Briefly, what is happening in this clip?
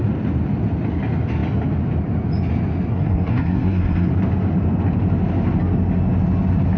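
A freight train of boxcars rolling past, with steady rumbling and the wheels clicking over the rail joints.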